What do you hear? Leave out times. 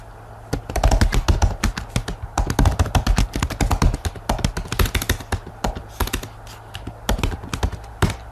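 Typing on a computer keyboard: quick, irregular runs of key clicks.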